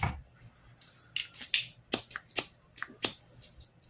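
Spring-loaded desoldering pump (solder sucker) clacking as its plunger snaps, once at the start and louder about four seconds in, with a run of lighter clicks from handling the pump in between.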